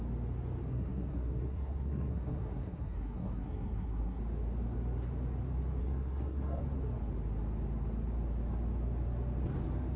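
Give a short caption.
Inside the lower deck of an Alexander Dennis Enviro500 Euro 5 double-decker bus: the diesel engine idles with the bus standing.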